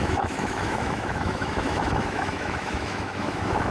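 Motorcycle running on the road, heard from the rider's position: steady engine and road noise.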